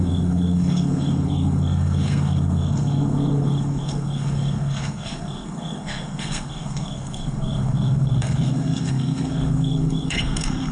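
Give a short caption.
A cricket chirping steadily, with light metal clicks and taps from a 3/8-drive Plomb ratchet being taken apart by hand.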